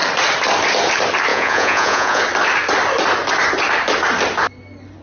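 A small group of students applauding with hand claps, which stops sharply about four and a half seconds in, leaving a faint low hum.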